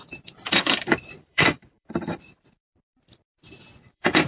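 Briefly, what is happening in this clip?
Foil blister packs crackling and crinkling as capsules are pushed out of them, with capsules clicking and rattling against a ceramic bowl and a clear plastic container.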